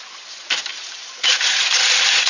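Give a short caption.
Dog barking in short, scattered yelps, between long stretches of a loud, steady rushing noise.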